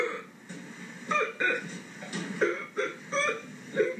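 A profoundly deaf woman's voice speaking in short, emotional bursts whose words are hard to make out, played back through a television speaker into a small room.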